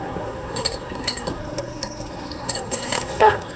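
Light metallic clinks and rattles of scrap metal being rummaged through in a junk heap. A short run of rapid high ticks comes in the middle, and a brief pitched animal-like vocal sound comes near the end.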